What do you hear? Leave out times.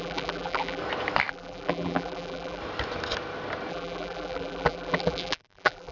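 Scattered clicks of keys being pressed on an Asus Eee PC netbook keyboard, over a faint steady hum.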